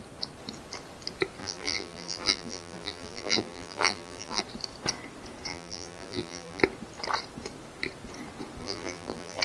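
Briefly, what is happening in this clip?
Close-miked mouth sounds of a person chewing soft, naturally fermented Korean rice cake (jangijitteok), a steady run of short, irregular smacks and clicks.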